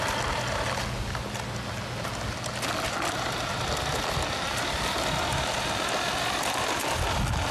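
Small electric motor of a toy remote-control semi truck whirring faintly as its plastic wheels roll over concrete. Low thumps come in near the end.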